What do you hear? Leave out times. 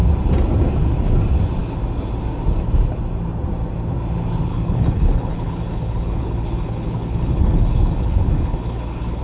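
Car engine and tyre noise heard from inside the cabin while driving, a steady low rumble that swells briefly a couple of times as the car picks up speed.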